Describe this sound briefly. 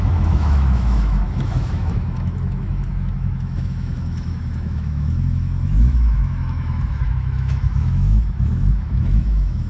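Turbocharged Hyundai Genesis Coupe 2.0T four-cylinder accelerating through the gears, heard from inside the cabin. The engine note climbs on each pull while the turbo spools with a rising whistle.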